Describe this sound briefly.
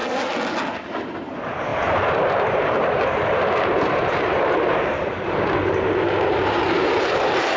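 A Lockheed Martin F-22 Raptor's twin turbofan jet engines, a loud steady roar of a fighter in a display pass.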